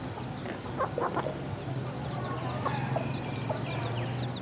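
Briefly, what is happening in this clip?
Free-ranging chickens clucking.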